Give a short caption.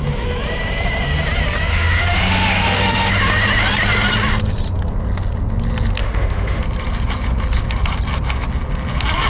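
Vanquish VS4-10 RC rock crawler's electric motor and gearbox whining, rising and falling with the throttle as it climbs rock, over a steady low rumble.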